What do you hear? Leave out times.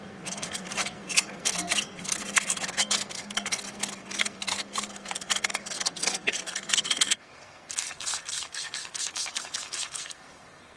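Hand-held metal scraper scraping barnacles off a boat's metal drive housing.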